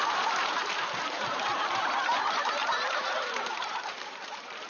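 Studio audience laughing and applauding after a punchline, the crowd noise slowly fading away.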